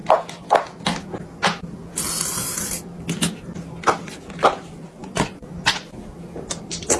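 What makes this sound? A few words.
pop-it toy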